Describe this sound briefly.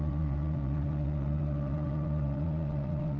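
BMC Condor bus's diesel engine heard from inside the saloon, pulling with a loud, deep drone that rises slowly in pitch.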